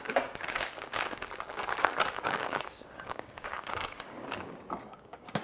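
Plastic piping bag filled with chocolate mousse crinkling and rustling as it is handled and twisted, with scattered small clicks and taps.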